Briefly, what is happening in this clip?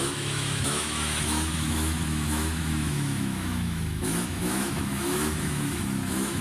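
Fiat 126's 650 cc air-cooled two-cylinder engine running close by, its pitch rising and falling repeatedly as it is revved and the car pulls away.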